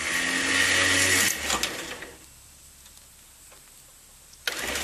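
Truck winch running in two bursts, a longer pull at the start and a short one near the end: a motorised whirr with a steady whine, drawing the cable taut against the bent mower deck.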